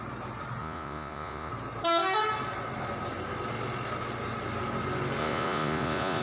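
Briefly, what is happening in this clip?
Mercedes-Benz OH 1526 bus's diesel engine running.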